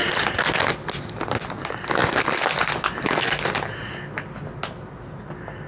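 Snack bag crinkling as it is handled, for about four seconds, then a few faint clicks.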